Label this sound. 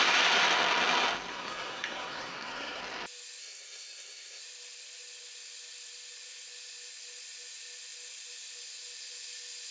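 butane torch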